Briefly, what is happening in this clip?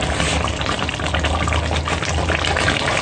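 Chicken curry gravy simmering and bubbling in a heavy-bottomed pan, with steady small pops and crackles.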